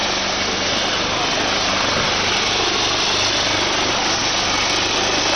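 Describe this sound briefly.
Rescue helicopter running on the ground with its main rotor turning: a loud, steady turbine whine over a low hum.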